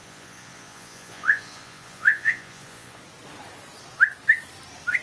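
Baby long-tailed macaque squeaking: seven short, rising, whistle-like chirps, one alone and then three quick pairs.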